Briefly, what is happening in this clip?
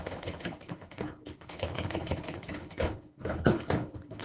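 Industrial straight-stitch sewing machine stitching a zipper into a bag, a fast even run of needle strokes.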